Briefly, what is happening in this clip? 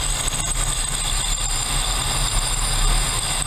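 Motorcycle under way, with heavy wind rumble on the bike-mounted camera's microphone and a high whine from the bike.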